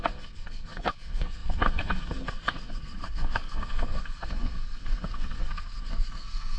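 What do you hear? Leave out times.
Bicycle being ridden: irregular knocks and rattles from the frame and parts over bumps, with a steady low wind rumble on the microphone.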